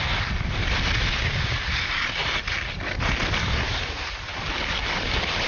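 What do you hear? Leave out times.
Skis scraping and sliding over chopped-up snow through a series of turns on a steep slope, the noise swelling and dipping, with heavy wind rumbling on the microphone.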